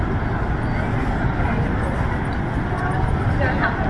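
Scattered voices of people walking by, over a steady low rumble.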